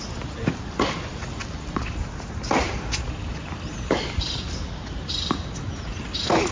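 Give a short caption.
Tennis balls struck by rackets in a baseline rally on a hard court.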